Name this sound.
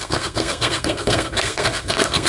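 scratch card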